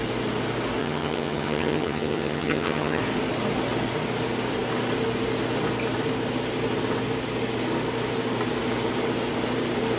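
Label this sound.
drill press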